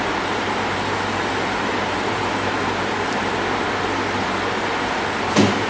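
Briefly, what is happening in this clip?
Steady background noise with a low, even hum, like a fan or air conditioner running in a small room.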